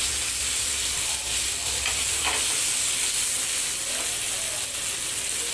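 Mutton chops sizzling steadily as they fry in oil, with a metal spatula scraping the grill pan a few times as a piece is lifted and turned.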